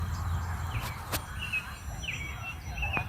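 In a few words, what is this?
bird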